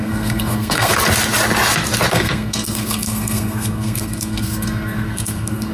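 Light clicks and taps of small plastic lens guards and packaging being handled by hand and set down on a stone countertop, with faint rustling of card and paper from the accessory box.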